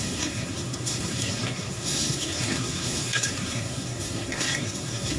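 Marinated wild boar meat sizzling and crackling in melted margarine in a cast iron skillet, with a spoon scraping and basting in the pan. One sharp tap stands out about three seconds in.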